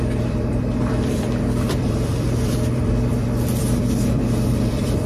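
Steady electric hum with a faint hiss under it from a glass-top electric cooktop turned up to heat a pan of gravy toward a simmer. There is one faint tick about one and a half seconds in.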